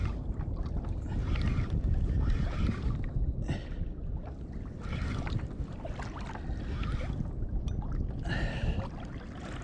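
Heavy wind rumble on the microphone and water around a kayak, with a large spinning reel being wound in short bursts, one every second or so, as line is gained on a big fish.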